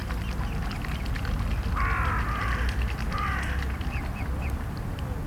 Rue de la Fontaine Saint-Clair, Plesse, France - Juveline swans lapping
Juveline swans lapping water in the canal. Crow calls. Distant traffic and walkers voices.
Des cygnes juvéniles lapent la surface de l’eau. Cris de corbeaux. Bruit de trafic lointain et voix de promeneurs